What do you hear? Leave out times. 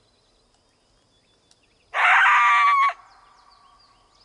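Coyote barks and yips in short groups of one to four sharp calls, some falling in pitch.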